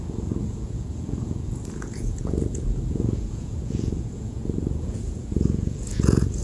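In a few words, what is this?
cat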